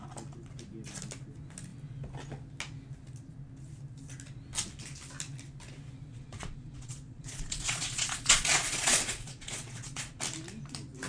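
Foil trading-card pack being torn open and crinkled by hand, a dense crackling burst about two-thirds of the way in, after scattered small clicks and taps of handling.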